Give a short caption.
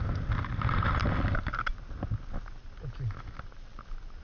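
Handling noise on a body-worn camera's microphone as the wearer moves.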